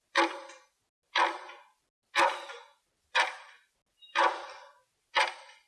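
Clock-style tick of an interval timer, one tick a second, each with a short ring, counting down the last seconds of a 20-second exercise interval.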